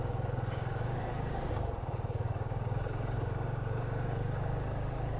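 Motorcycle engine running steadily as the bike is ridden along a gravel road, with a brief change in the engine note about one and a half seconds in.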